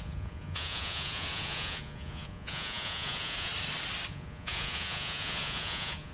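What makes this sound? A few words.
spray can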